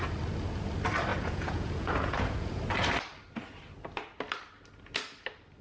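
Plastic strawberry clamshell set down on a stone countertop and handled: crackling plastic and taps over a steady background hiss, then, after the hiss drops out suddenly about three seconds in, a string of sharp separate clicks and knocks.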